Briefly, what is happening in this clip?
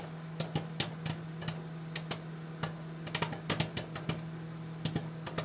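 A steady low hum with irregular sharp clicks and crackles scattered through it.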